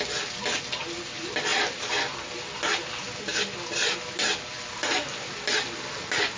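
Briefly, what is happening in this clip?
Minced garlic frying in oil in a metal wok.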